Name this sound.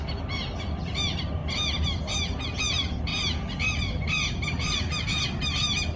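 bird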